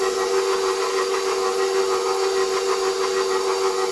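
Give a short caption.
KitchenAid bowl-lift stand mixer's motor running steadily at its lowest speed, driving the Spiralizer attachment as it cuts a zucchini into spiral noodles. A steady hum with an even whir above it.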